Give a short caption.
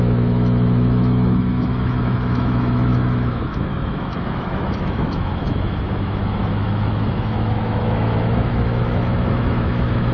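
A 2007 Honda Ruckus's 49cc four-stroke single-cylinder scooter engine rising in pitch as it accelerates and holding there.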